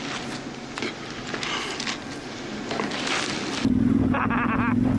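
A rustling, crackling noise with scattered clicks. About four seconds in it gives way abruptly to a motorcycle engine running steadily.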